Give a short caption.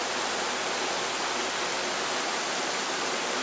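Waterfall and mountain stream rushing over rock: a steady, even hiss of white water.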